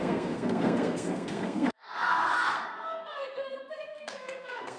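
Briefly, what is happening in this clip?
A large group of children chattering at once in a big hall.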